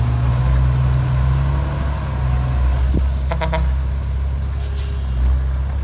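Heavy diesel engine of a Hyundai dump truck running with a steady low drone as the truck creeps forward over loose dirt. A quick run of short high chirps comes about three and a half seconds in.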